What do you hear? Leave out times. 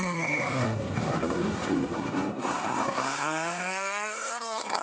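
Rally cars driven hard on a tarmac stage, engines revving up and dropping again and again with the gear changes, one car after another.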